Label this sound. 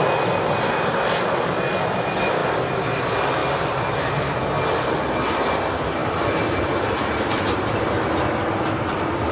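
airliner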